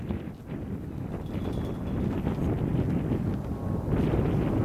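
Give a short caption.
Baseball bat striking a ball.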